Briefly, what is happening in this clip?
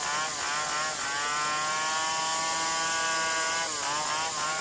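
Two-stroke Stihl chainsaw ripping a log lengthwise, running at high revs under load.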